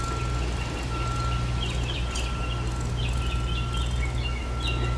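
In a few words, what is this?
squirrel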